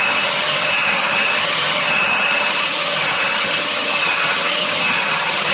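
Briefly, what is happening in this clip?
Electric power tools working wood: first a smaller tool with a faint, slightly wavering whine over a rough grinding hiss.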